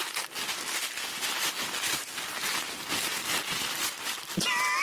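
Wrapping paper being torn and crumpled by hand as a toy is unwrapped: a rapid, irregular run of crackling rustles. Near the end a high, wavering vocal whine starts.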